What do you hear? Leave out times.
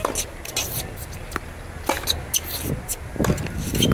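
Tennis balls struck by racquets and bouncing on a hard court during a baseline rally.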